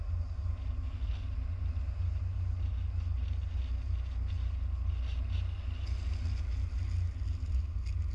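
Heavy wind buffeting on an action camera's microphone as it travels at speed behind a downhill longboarder, mixed with the rumble of wheels on asphalt. Short scraping sounds come in over the last few seconds as the skater goes into a hand-down slide.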